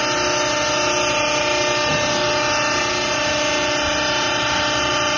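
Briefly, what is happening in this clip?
Hydraulic power unit of a twin-chamber clothing baler running with a steady mechanical hum.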